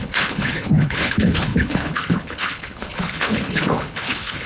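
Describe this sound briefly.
Papillon puppies and adult papillons at play, making short, scattered dog noises, with claws tapping on a wooden floor.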